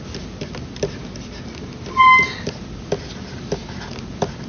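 Stylus tapping and scratching on a tablet screen as letters are handwritten, with faint clicks about every half second. There is one brief high squeak about two seconds in.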